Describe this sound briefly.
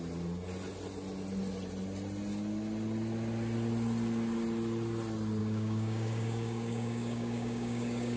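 Greenworks 20-inch 12-amp corded electric lawnmower running while cutting grass.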